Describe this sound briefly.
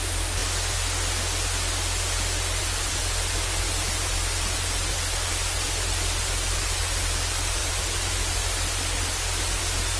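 Loud, steady static-like hiss with a constant low hum underneath, unchanging throughout.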